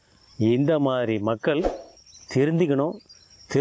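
A man talking in short phrases with pauses, over a faint, steady high chirping of crickets in the background. One sharp click comes just before the middle.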